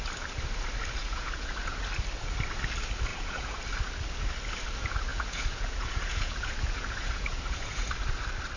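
Paddling a surfski on calm water: the paddle blades dipping and water moving along the hull, under a steady low rumble of wind on the microphone.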